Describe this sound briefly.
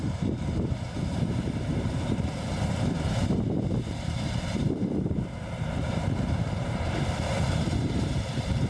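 A New Holland combine running steadily as it harvests standing wheat, with wind buffeting the microphone in gusts.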